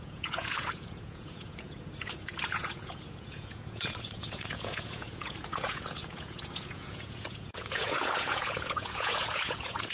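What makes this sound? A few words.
water splashing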